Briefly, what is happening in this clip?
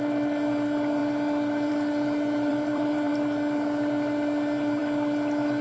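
Electric foot spa's bubble function running: a steady motor hum with air bubbling through the water.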